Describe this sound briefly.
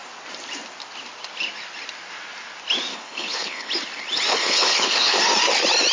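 Arrma Voltage RC dune buggy's 3900 kV brushless motor driving through powdery snow.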